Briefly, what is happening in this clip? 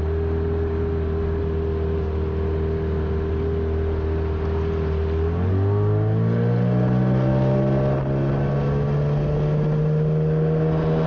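Outboard motor driving an aluminium fishing boat along.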